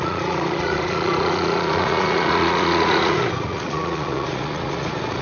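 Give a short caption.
Motorcycle engine running while riding along a road. Its note climbs.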